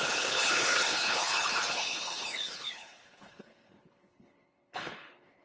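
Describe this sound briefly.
DeWalt miter saw starting up and running at full speed while making a miter cut through a pine board.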